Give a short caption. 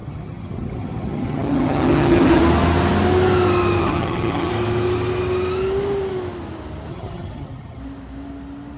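City bus engine accelerating away.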